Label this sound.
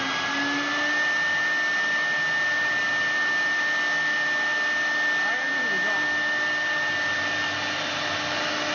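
CNC router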